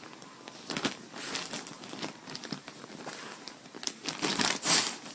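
Close rustling and crinkling with many sharp clicks, loudest just before the end.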